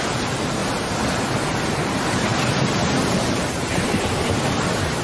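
Ocean surf on a beach: a steady rush of breaking waves that starts suddenly and eases off near the end.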